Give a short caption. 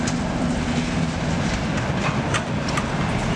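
ChME3 diesel shunting locomotive's six-cylinder diesel engine running steadily as it hauls a freight train past.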